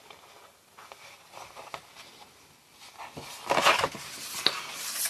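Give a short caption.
Darning needle and mohair-silk yarn being pulled through thick fine art paper: faint scratchy rasps and small clicks.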